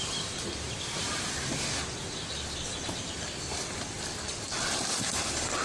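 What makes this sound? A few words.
dry leaves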